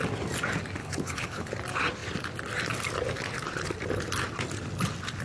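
A dog panting in quick, uneven breaths.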